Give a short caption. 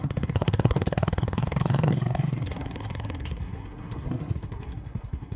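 Honda CB350 H'ness motorcycle's air-cooled single-cylinder engine running steadily under way.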